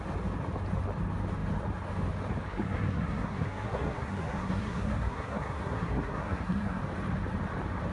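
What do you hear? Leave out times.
Loud, steady wind rushing over the open cockpit of a 1992 Corvette C4 convertible driven top-down at highway speed, buffeting the microphone, over a steady low drone from its V8 engine and tyres.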